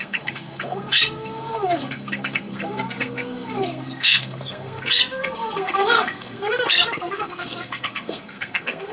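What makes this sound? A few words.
animal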